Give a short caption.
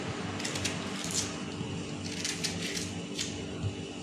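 Knife slicing the white pith off a zested lemon.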